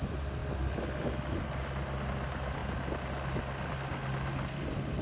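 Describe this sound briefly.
Doosan DX85R-3 8.6-ton excavator's diesel engine running with a steady hum, with short changes as the hydraulics move the boom and bucket.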